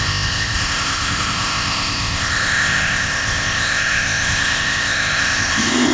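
Electric beard trimmer buzzing steadily as its blades cut hair close against the scalp, shaving a head.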